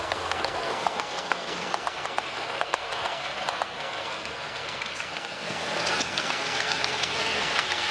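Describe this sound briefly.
Model trains running on a layout.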